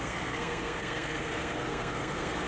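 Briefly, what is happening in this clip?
Volvo P5320B tracked asphalt paver's diesel engine and paving machinery running steadily while a dump truck feeds it, a constant low hum under a broad mechanical noise.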